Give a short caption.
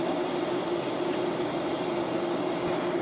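Steady cabin drone of a Boeing 737-900ER in flight, heard inside the cabin by the window over the wing: the CFM56-7B turbofan engines and rushing airflow make a continuous, even hum.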